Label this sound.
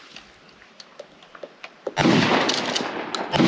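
gun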